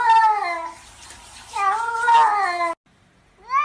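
Cats meowing: two long, wavering meows, then after a sudden break a different cat's meow rising in pitch near the end.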